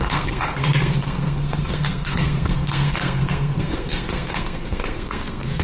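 A creased sheet of paper rustling and crackling as it is folded by hand, collapsing along its pre-creased mountain and valley lines, with a string of short sharp crinkles.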